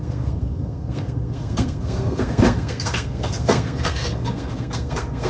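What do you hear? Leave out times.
Refrigerator door opened and things inside handled: scattered clicks, knocks and rattles of containers.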